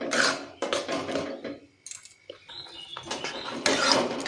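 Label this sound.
spatula scraping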